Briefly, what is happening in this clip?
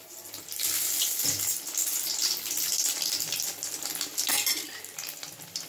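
Egg-battered bread slice deep-frying in hot oil in an aluminium kadai.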